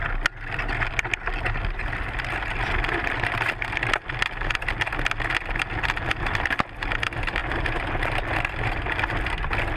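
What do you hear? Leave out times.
Mountain bike's front wheel and suspension fork rattling over a rough dirt and rock trail at speed, heard through a GoPro mounted on the fork: a continuous dense clatter of small knocks and vibration.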